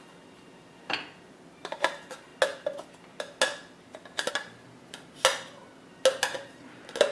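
Metal utensil knocking and scraping against the inside of a glass blender jar, clearing out blended ginger and garlic paste. About a dozen irregular clinks, some with a short ring, start about half a second in.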